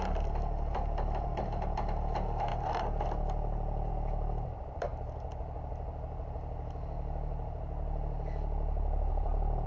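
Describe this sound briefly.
Straight-piped Kenworth C500 bed truck's diesel engine running steadily while the skid-mounted oilfield unit is drawn onto the bed.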